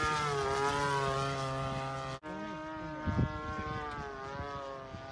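Radio-controlled model airplane's motor and propeller droning as it flies overhead, the pitch dropping as it passes. The sound breaks off abruptly about two seconds in, and a similar drone carries on at a steadier pitch.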